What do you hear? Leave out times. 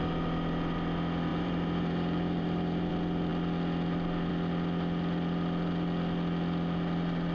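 Vehicle engine running steadily while driving.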